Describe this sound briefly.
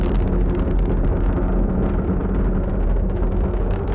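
Falcon 9 rocket's first stage, nine Merlin 1D engines, rumbling steadily in ascent, heard from far off on the ground.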